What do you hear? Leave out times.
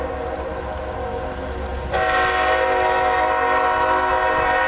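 Norfolk Southern ES44AC locomotive's air horn sounding the grade-crossing signal: two long blasts, a short one and a final long one. After the horn stops, the diesel engines rumble on under wind buffeting the microphone.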